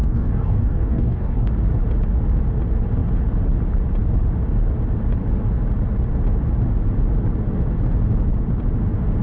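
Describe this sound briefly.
Saab 9-5 Aero driving at road speed, heard from inside the cabin: a steady low rumble of engine and tyre noise.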